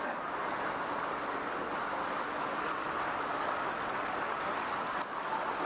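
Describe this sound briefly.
Steady rushing noise of an open canal tour boat under way: its engine and the water along the hull, with no breaks or sudden sounds.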